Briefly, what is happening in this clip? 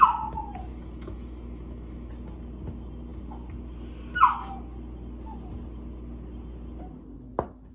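A dog whining in short, high whimpers that fall in pitch.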